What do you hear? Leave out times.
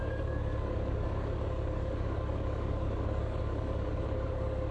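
Large touring motorcycle engine idling steadily while the bike stands at a junction.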